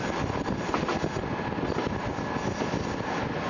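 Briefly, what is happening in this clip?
TH3501 diesel railcar running along the line, heard from inside the car: a steady running noise of engine and wheels.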